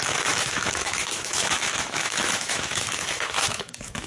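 Foil-lined bag of barbecue potato chips crinkling as it is pulled open and spread flat, a dense run of sharp crackles that thins out near the end.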